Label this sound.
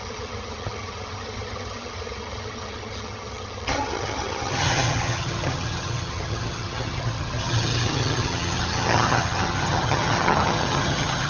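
engine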